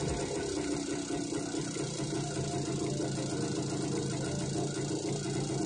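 Yezdi motorcycle's single-cylinder two-stroke engine running steadily with the magneto cover off, as the newly fitted CDI ignition is tried.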